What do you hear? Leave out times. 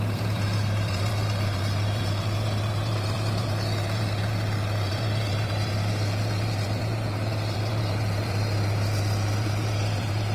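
Steady, low-pitched mechanical hum that holds the same level and pitch throughout, with no knocks or changes.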